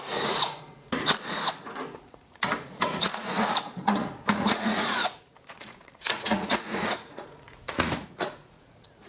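A cordless impact driver hammering in several bursts as it runs out the snowblower's belly-pan bolts. After that come a few separate knocks as the sheet-metal pan is handled and pulled off.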